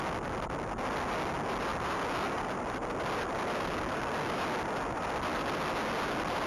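Blizzard wind buffeting a body-worn camera's microphone: a steady, low rumbling noise with no break.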